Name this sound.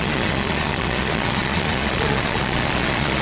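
vehicle engine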